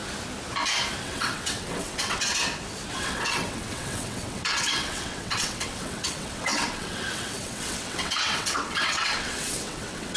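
Motorcycle exhaust pipes and their joining rings clinking and scraping, metal on metal, as they are pushed and fitted together by hand. The knocks come irregularly, a dozen or so.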